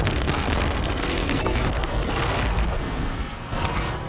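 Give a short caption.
Battle sound: tank cannon fire and explosions over a continuous heavy rumble, loud and dense throughout with no pause.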